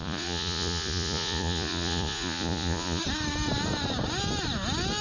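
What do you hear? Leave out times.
Gas chainsaw cutting into a maple trunk near its base, its engine pitch rising and falling again and again as it bogs down in the cut and revs back up, with brief pauses.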